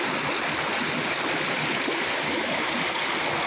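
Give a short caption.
Shallow forest stream running and gurgling over rocks, a steady rush of water.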